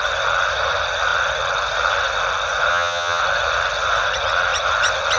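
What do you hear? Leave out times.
A few faint bird chirps.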